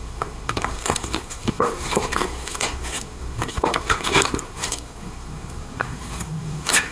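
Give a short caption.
Slime being stretched, pulled apart and folded by hand: faint, irregular sticky clicks and crackles as it pulls and peels.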